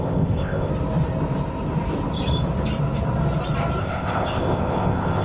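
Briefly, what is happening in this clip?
Cabin noise of an SMRT C751B metro train running at speed on elevated track: a steady rumble of wheels on rail with a few light clicks.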